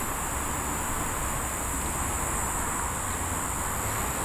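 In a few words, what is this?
ambient noise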